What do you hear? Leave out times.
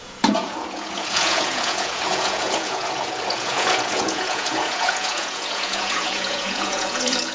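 CEC Montrouge close-coupled toilet flushing.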